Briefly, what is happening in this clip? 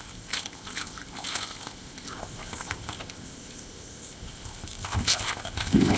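Shallow muddy water splashing and trickling as hands grope through it and feet wade, in a string of small sharp splashes.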